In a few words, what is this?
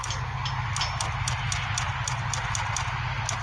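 clicks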